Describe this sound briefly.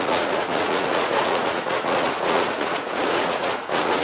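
Fireworks and firecrackers going off without a break: a loud, dense crackle of many small bangs.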